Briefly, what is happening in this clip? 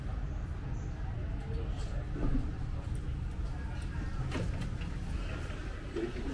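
Amsterdam metro train standing at a station platform: a steady low rumble.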